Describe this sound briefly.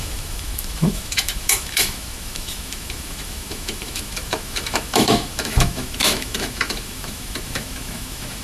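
Irregular small metallic clicks and taps of a screwdriver and mounting screws on a metal CPU tower cooler as its screws are threaded in by hand, with a few sharper knocks now and then.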